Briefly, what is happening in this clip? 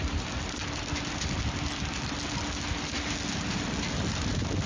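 Storm rain coming down with many sharp ticks of drops striking hard surfaces.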